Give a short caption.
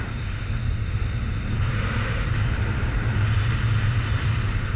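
Wind rushing over the microphone during a paraglider flight.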